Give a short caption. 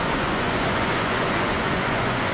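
Sea waves washing onto a rocky shore.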